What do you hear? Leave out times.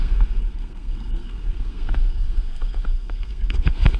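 Mountain bike descending a dirt trail: wind buffeting the microphone over the rumble of tyres rolling on dirt, with scattered clicks and knocks from the bike over bumps.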